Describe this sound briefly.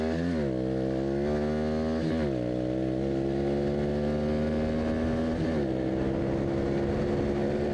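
125 cc pit bike engine at full throttle from a first-gear launch. Its pitch climbs.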